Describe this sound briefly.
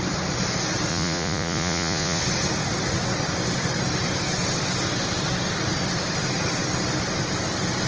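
Compressed-air paint spray gun hissing steadily as colour is sprayed, with a steady low hum underneath. The hiss brightens now and then.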